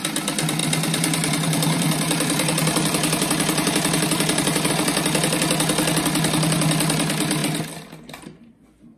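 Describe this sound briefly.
Table-mounted sewing machine running steadily as it stitches a fabric binding strip along the edge of a patchwork rug.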